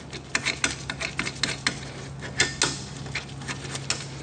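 Irregular small metallic clicks and taps as the front brake caliper's bolts are started by hand and the caliper shifts on its bracket, over a steady low hum.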